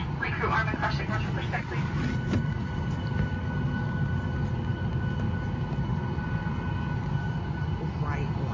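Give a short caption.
Airliner cabin noise from a Southwest Boeing 737 on the ground: a steady low rumble from the engines and air system, with a faint steady whine above it.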